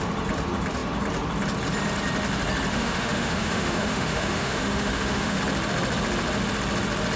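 Induction motor and its coupled load machine running steadily on a test bench under direct torque control: a steady hum with a broad whirring hiss over it.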